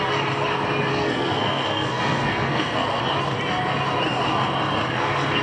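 USMC C-130 Hercules with four turboprop engines flying toward the listener, the engines droning steadily.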